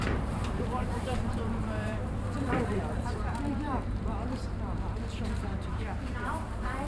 Green Market, Marktpl., Hamm, Germany - walking along stalls
walking East to West along the stalls, beginning in Oststr.
fewer stalls, fewer shoppers than other wise, every one waiting patiently in queues, chatting along…
Nordrhein-Westfalen, Deutschland, 2 April